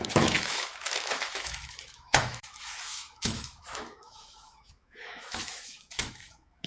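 Thin paper pattern sheets rustling and crinkling as they are moved and smoothed flat by hand, with a few sharp clicks, the clearest about two seconds in.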